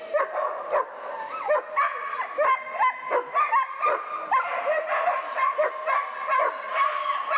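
A dog barking nonstop in quick, high-pitched yips, about three barks a second.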